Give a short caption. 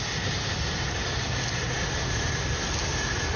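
Italian FS Class 625 2-6-0 steam locomotive and its train approaching and running alongside, a low rumble that grows steadily louder as it draws near.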